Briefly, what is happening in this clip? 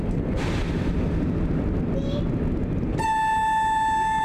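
VT98 railbus under way, its diesel engine and wheels on the rails giving a steady low drone.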